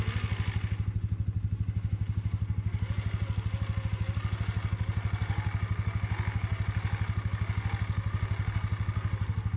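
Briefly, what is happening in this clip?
A small engine running steadily with no change in speed.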